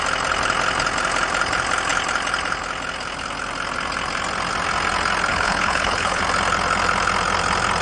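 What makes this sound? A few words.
diesel engine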